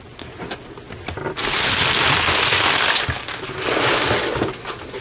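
Crinkling of a trading-card pack's foil wrapper being handled: quiet at first, then a loud crinkle lasting about a second and a half, followed by softer rustling.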